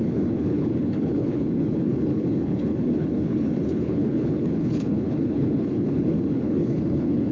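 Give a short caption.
Steady cabin noise inside a Boeing 737-800 in flight, from the CFM56 jet engines and the air rushing past the fuselage. It holds an even level, heaviest in the low-middle range.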